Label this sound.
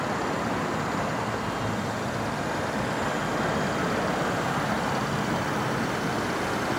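traffic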